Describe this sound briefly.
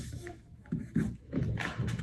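Pen scratching on paper in quick, irregular strokes as an outline is drawn, close to the microphone.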